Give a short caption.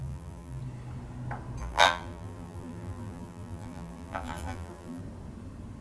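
Small metal machinist's squares clinking and knocking as they are handled in and out of their fitted wooden case.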